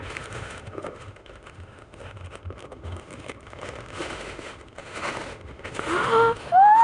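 Purple tissue paper crinkling and tearing in scattered rustles as a wrapped book is unwrapped by hand. Near the end a woman's voice gives one loud, high-pitched excited squeal.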